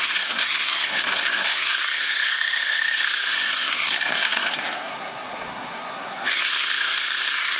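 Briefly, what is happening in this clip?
Small 6-volt electric motor whining as it runs, switched by a home-made 27 MHz radio receiver during a signal test.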